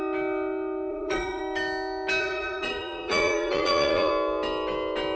Namur, Belgique - Namur carillon
Recording of the Namur carillon inside the tower, on the evening of the terrible tempest, 2010, july 14. The player is Thierry Bouillet.